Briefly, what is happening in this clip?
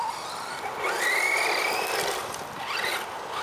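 Electric motor and geared drivetrain of an ECX Circuit 1:10 four-wheel-drive stadium truck whining in several bursts of acceleration, the pitch rising each time, with its tyres rushing over gritty asphalt.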